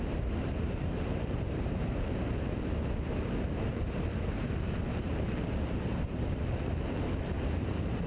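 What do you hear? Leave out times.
BMW F650GS motorcycle riding at steady road speed: a continuous rush of wind over the camera microphone mixed with engine and tyre noise.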